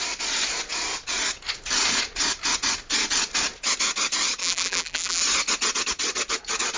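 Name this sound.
spray can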